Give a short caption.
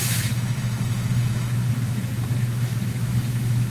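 Steady low hum.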